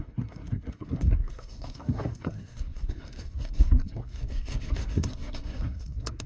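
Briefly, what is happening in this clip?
Kitchen knife slicing a fillet off a cod on a wooden cutting board: scratchy cutting and scraping strokes as the blade works along the backbone.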